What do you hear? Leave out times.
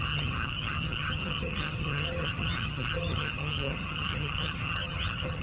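Chorus of many frogs calling continuously, a dense rapid pulsing of overlapping calls, with scattered lower, falling calls underneath.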